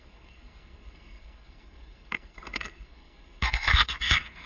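A few light clicks about two and a half seconds in, then loud scraping and rubbing close to the microphone near the end as fishing gear is handled in the boat.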